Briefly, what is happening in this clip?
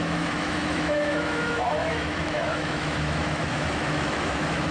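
Heavy diesel engine of road-works machinery running steadily at constant speed.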